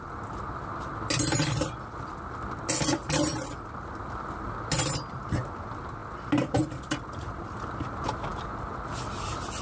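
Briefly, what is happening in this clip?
Dishes and utensils clinking and knocking against each other and a stainless steel sink as they are washed by hand, in about eight short clatters, over a steady hiss.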